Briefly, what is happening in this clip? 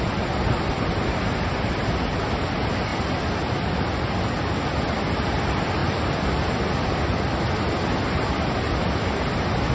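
Water released through a dam's open spillway gates, pouring down the concrete spillway chutes: a steady, unbroken rush of falling water.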